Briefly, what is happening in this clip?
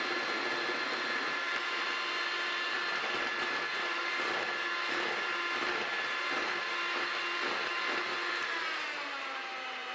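Electric hand mixer running steadily, its beaters whipping egg whites into foam.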